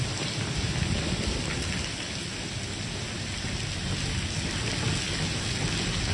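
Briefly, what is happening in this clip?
Heavy rain pouring steadily onto wet stone paving, a dense, even hiss that holds without change.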